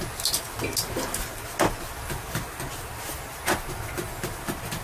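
A fork scoring patterns into rounds of flatbread dough, clicking and tapping against the board beneath: scattered light clicks, with three sharper ones at the start, just under two seconds in and just before four seconds.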